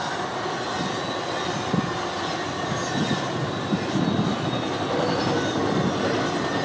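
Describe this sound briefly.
Double-stack intermodal container cars rolling past on steel wheels: a steady rumble and rattle of wheels on rail, with a faint high wheel squeal and occasional clacks over rail joints.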